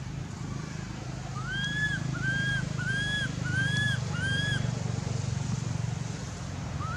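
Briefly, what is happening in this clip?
Infant long-tailed macaque crying.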